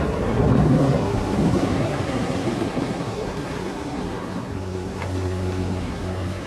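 Ocean surf breaking on rocks: a loud crash about half a second in, then a steady rush of water and spray. A low steady hum comes in about halfway through.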